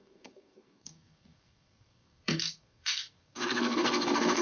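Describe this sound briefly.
Hand file rasping across a small metal buckle part clamped in a vise, in several bursts of filing with short silent breaks between them.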